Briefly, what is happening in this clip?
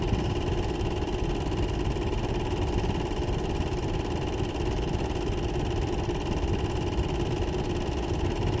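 Steady machine hum and whir with a low rumble, unchanging in pitch or level.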